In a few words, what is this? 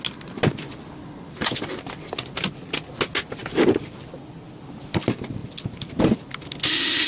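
electric screwdriver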